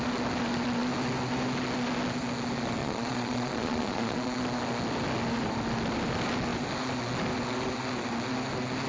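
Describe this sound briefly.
Tarot 680Pro hexacopter's six electric motors and propellers hovering: a loud, steady drone with one constant hum.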